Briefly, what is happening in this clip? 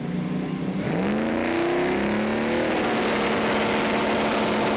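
Single-turbo Hemi V8 drag-car engine revving hard, its pitch rising and falling several times.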